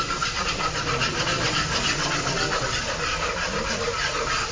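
Wire whisk scraping rapidly back and forth against the bottom of an electric wok, beating milk into a butter-and-flour roux for a white sauce.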